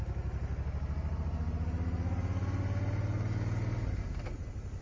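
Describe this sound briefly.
Suzuki C90 Boulevard's V-twin engine running as the cruiser rides along.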